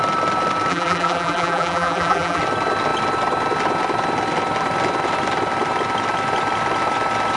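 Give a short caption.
Helicopter noise heard inside the cabin: the engines and rotor running steadily, a constant rush with several fixed whining tones over it, no change in pitch or level.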